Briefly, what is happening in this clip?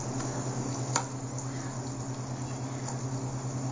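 A steady low machine hum.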